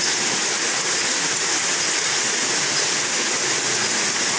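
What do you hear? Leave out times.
Heavy rain falling on paved ground: a steady, dense hiss of drops splashing on the hard surface.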